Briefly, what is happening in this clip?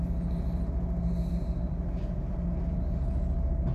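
A stopped passenger train's on-board equipment humming steadily over a low rumble.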